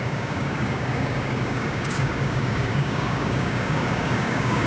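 Car in motion heard from inside the cabin: a steady low engine hum with road noise.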